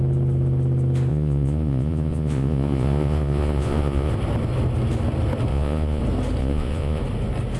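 2000 Dodge Dakota 4.7L V8 exhaust heard up close from the rear bumper while the truck drives. The engine note drops shortly after the start, then holds steady, turning rougher with more road noise in the second half.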